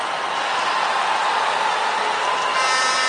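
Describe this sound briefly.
Crowd noise from a church congregation reacting to a punchline.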